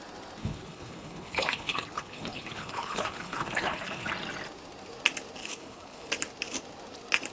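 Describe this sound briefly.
Liquid poured into a small stainless steel saucepan while a sauce is mixed.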